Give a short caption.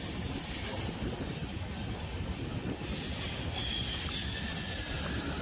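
Passenger train's steel wheels running on the rails, heard from inside the coach: a steady rumble with high-pitched wheel squeal, the sound of flanges grinding on the curves of a steep ghat descent.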